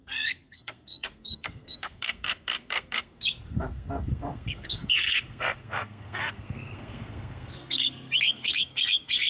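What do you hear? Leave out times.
Javan myna singing in fast runs of sharp, repeated chattering notes.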